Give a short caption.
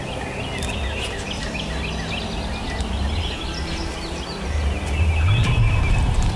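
Wild birds chirping and calling across an open field.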